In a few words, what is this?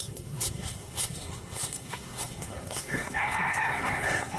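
rooster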